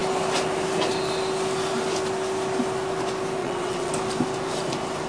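Steady whirring hum of an R62A subway car's ventilation and onboard equipment while it stands in a station, with a steady mid-pitched tone that stops near the end.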